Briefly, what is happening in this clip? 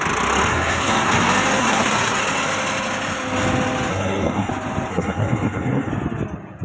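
Farm tractor's diesel engine running under load while pushing soil with its front dozer blade, its note rising and falling with the work.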